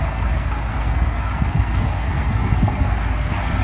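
Steady low rumble of heavy truck engines running, with a faint short beep about one and a half seconds in.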